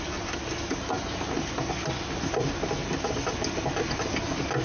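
Hand screwdriver turning a screw into a wooden box to fix a small metal bracket: scattered light clicks and scrapes, with one sharper click about two seconds in. A steady low hum runs underneath.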